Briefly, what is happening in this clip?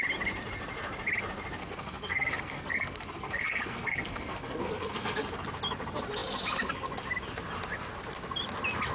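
Muscovy ducklings peeping.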